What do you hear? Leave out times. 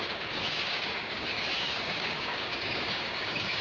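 Inside a moving bus: steady engine and road noise with rattles and knocks from the body and windows, swelling louder a few times.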